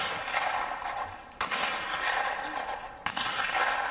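Three shotgun shots about a second and a half apart, squad members firing in turn at clay targets. Each sharp report is followed by an echo that lasts about a second.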